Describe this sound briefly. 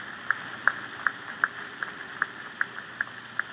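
Applause.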